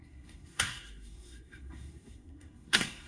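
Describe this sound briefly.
Small package of black paper and tape being cut and slit open with a pocket multi-tool: quiet scraping and rustling.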